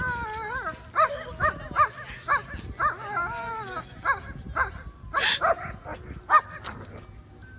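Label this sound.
dog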